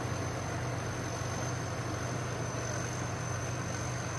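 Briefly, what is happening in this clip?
Sit Charoen Kan Chang tracked combine harvester's diesel engine running steady and loud as the machine moves across the field, with a steady high whine over the deep engine hum.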